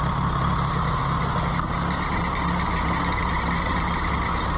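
Case VAC tractor's four-cylinder gasoline engine running, freshly revived after long sitting and starting to run worse.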